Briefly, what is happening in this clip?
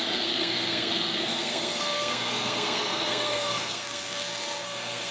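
Table saw ripping a taper along a wooden table-leg blank that is clamped to a sled jig and fed past the blade. A steady cutting noise.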